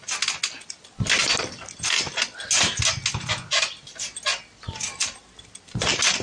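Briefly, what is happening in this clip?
A person bouncing and flipping on a trampoline: repeated thuds on the mat with rattling of the frame and net.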